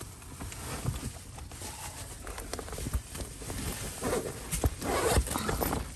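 Clothes and a fabric bag being handled and shuffled about in a car's cabin: rustling cloth with small knocks and clicks, busiest about four to five and a half seconds in.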